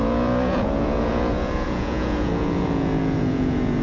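Yamaha MT-10's crossplane inline-four engine under the rider: the note jumps up and climbs for under a second, then eases into a slowly falling pitch as the bike rolls on, over low wind rumble.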